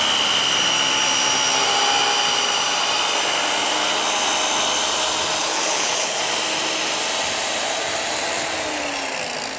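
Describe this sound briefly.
Corded circular saw ripping through a plastic panel: a steady high motor whine over the cutting noise.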